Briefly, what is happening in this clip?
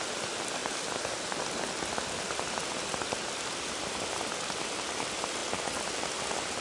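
Heavy rain falling onto the running water of a flooded trail: a steady, dense hiss made of countless small drop ticks.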